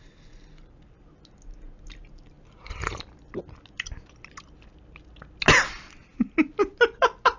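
A person slurping soup broth from a spoon, with a soft slurp a few seconds in and a louder one just before the end. A quick run of short vocal sounds follows the loud slurp.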